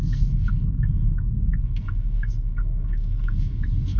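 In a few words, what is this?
turn signal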